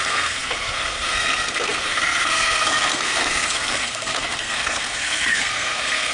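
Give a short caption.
Electric drive motors of small wheeled robots whining, the pitch sweeping up and down several times as they speed up and slow down, with a few sharp clicks.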